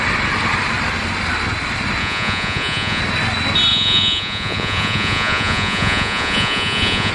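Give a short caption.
City traffic heard from a moving motorcycle: steady engine and road noise, with vehicle horns tooting now and then.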